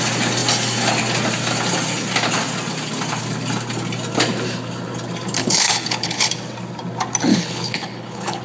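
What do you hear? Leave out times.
Coin-counting kiosk running as coins feed through it.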